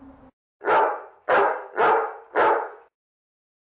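A dog barking four times in quick succession, about half a second between barks.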